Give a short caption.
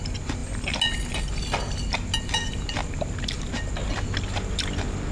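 Metal spoon clinking and scraping on a china plate as it cuts boiled cucumber slices, with close-up chewing.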